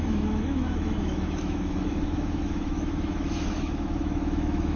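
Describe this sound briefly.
Motor vehicle engine running steadily, a continuous low drone with no breaks or changes in pace.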